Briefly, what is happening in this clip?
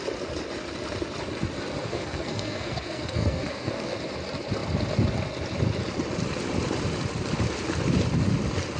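Water gushing steadily from a tube well's large metal discharge pipe and splashing into a concrete tank.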